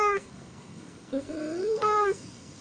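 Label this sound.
cat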